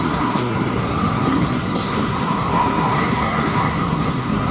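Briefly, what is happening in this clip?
Taiwan High Speed Rail 700T train pulling into an underground station.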